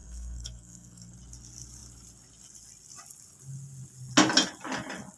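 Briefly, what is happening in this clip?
Hot Mysore pak mixture being scraped out of a metal pan into a plastic box with a spatula.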